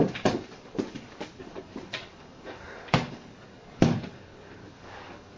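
Irregular thumps and knocks of a person's feet running and jumping on the floor, a few quick ones at the start and two heavier thuds around the middle, over a steady background hiss.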